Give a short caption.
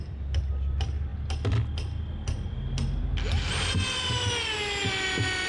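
Cordless drill boring a long bit straight down through a stacked wall log.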